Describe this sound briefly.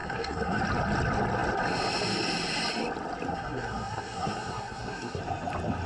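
A scuba diver breathing through a regulator underwater.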